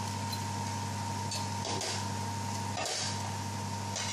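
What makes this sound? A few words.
spoon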